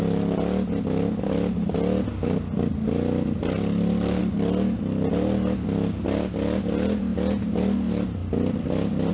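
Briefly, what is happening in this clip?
Polaris Scrambler sport ATV's parallel-twin engine under hard throttle, revs rising and falling continually with throttle and gear changes, while the machine clatters and knocks over bumps and roots.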